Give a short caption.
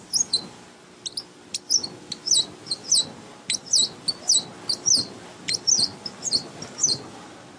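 Marker squeaking on a whiteboard as a calculation is written out.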